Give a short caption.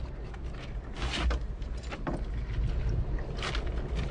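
Wind rumbling on the microphone over water slapping a small boat's hull, with scattered light clicks and knocks.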